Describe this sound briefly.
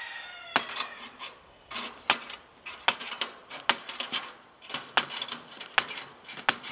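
Chicken wire being cut strand by strand against a wooden door frame.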